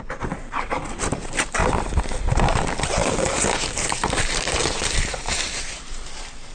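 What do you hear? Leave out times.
Plastic wrapping crinkling and tearing as a boxed plastic miniatures kit is unwrapped and opened, with the cardboard box and plastic sprues rustling and clicking.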